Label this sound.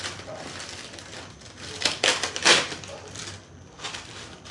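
plastic bag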